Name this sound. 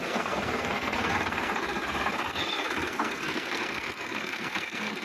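tractor engine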